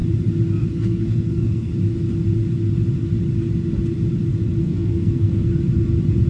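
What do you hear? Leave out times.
Steady low rumble of an airliner cabin on its descent, engine and airflow noise heard from a window seat.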